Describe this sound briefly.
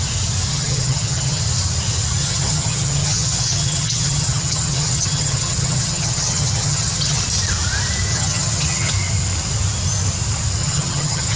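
Outdoor ambience under trees.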